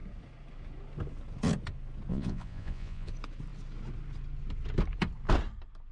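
Suzuki Grand Vitara running at low revs over rough off-road ground, with several sharp knocks and thuds from the body and suspension; the loudest comes about five and a half seconds in.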